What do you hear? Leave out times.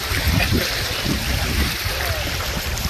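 Wind buffeting the microphone in a steady, gusty rumble, over small lake waves lapping at the shoreline.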